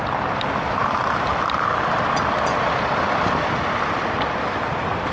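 Steady noise of distant cars driving along a winding road, with a few faint clicks.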